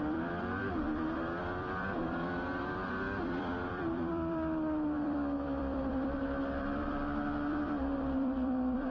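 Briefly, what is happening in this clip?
Honda CBR600RR inline-four racing engine heard from on board at race pace, with wind rush.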